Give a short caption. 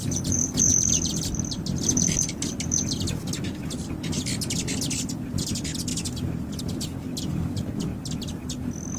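Hummingbirds flying around nectar feeders.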